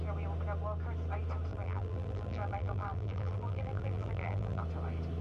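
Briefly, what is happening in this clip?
Cabin drone of a Saab 340B's twin turboprop engines and four-blade propellers in the climb, heard from a seat by the wing: a loud, steady low hum that does not change.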